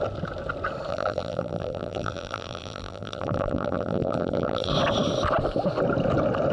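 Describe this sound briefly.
Underwater scuba-dive sound heard through a camera housing: a diver's regulator breathing.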